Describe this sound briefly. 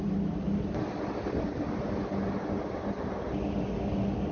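Steady low hum of a ship's engines and machinery heard on the open deck, over a rushing noise of wind on the microphone.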